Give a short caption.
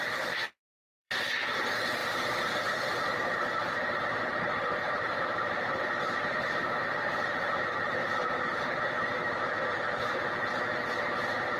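Compressed-air spray gun spraying PU clear sealer onto wooden furniture: a steady loud hiss with a high whine in a few fixed tones.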